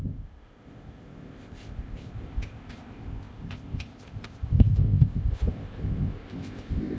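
Wind buffeting the microphone in irregular low gusts, strongest a little past the middle, with scattered sharp clicks in between. A person's voice starts near the end.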